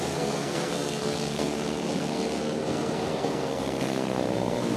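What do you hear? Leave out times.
Several motorcycle engines revving and passing, a loud continuous drone whose pitch rises and falls again and again as the bikes accelerate and ease off.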